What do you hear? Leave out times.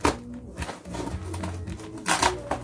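Plastic film and foam packing wrap rustling and crinkling as hands pull it open around a loudspeaker, in irregular bursts of sharp crackles.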